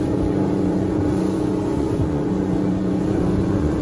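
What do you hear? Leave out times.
A motorboat's engine running steadily under way, with water rushing and splashing against the hull.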